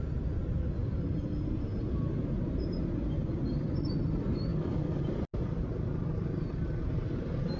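Steady motorcycle engine and wind noise while riding in city traffic, cutting out for an instant about five and a half seconds in.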